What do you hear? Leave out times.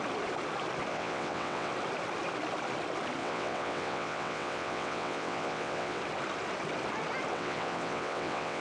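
Water of a rocky stream and waterfall rushing and splashing over boulders.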